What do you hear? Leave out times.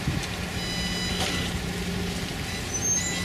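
Electric drive motor and gearbox of an HB Toys R1013 RC rock crawler working under load while it climbs a concrete-block step.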